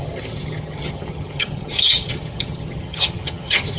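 A bite into a raw celery stick spread with peanut butter: one loud crisp crunch about halfway through, followed by a few smaller crunches of chewing.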